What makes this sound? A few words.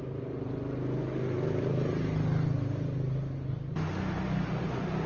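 vehicle engine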